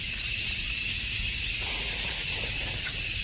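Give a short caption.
Steady high-pitched drone of insects.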